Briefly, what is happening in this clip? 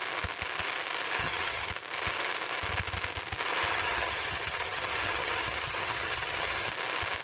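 Consumer (1.4G) ground fountain firework spraying sparks: a steady, loud hissing rush with many irregular low pops and some crackle.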